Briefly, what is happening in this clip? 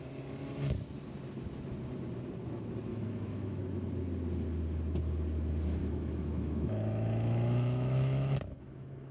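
Peugeot 308 GTi's 1.6-litre turbocharged four-cylinder heard at the exhaust tailpipe under way: the engine note climbs in pitch as it pulls through the revs, drops away sharply when the throttle is lifted, and climbs again.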